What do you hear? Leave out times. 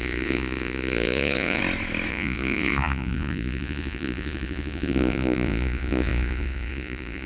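Motorcycle engine running at low speed on a rough, rutted trail, with knocks and rattles from the bike as it rides over rocks.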